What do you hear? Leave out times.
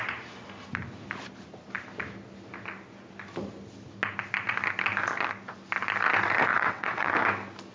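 Pool balls clicking against one another as they are gathered and packed into the rack for the next frame.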